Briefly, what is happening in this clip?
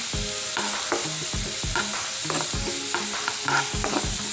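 Sliced onions and chopped ginger sizzling in oil in a nonstick frying pan, while a slotted spatula stirs them with sharp clicks and scrapes against the pan.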